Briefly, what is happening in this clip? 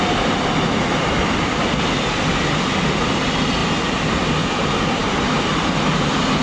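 Container freight train rolling past close at speed: a loud, steady noise of wagon wheels running on the rails.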